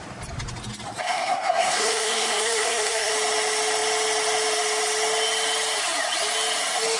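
DeWalt portable band saw cutting through a steel forklift fork. It starts about a second in, runs steadily with a held tone through the cut, and stops shortly before the end.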